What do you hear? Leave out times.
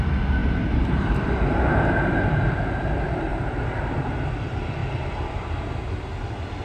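Spirit Airlines Airbus A320neo's jet engines at takeoff power, heard from the runway side.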